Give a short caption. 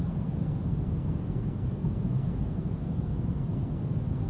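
Steady pink noise: an even, featureless rush with most of its weight in the low end.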